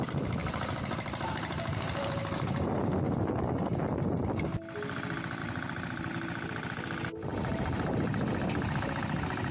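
Small farm engine running steadily with a fast knocking beat, broken off briefly twice.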